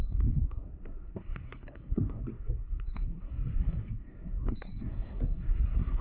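Low rumble of wind on the microphone with scattered light clicks and knocks of fishing gear being handled in a small aluminium dinghy, and three faint short high beeps.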